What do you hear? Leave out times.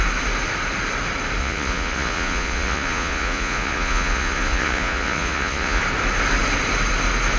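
Motorcycle riding along an open road, heard from a camera on the bike: a steady rush of wind over the microphone with the engine running underneath.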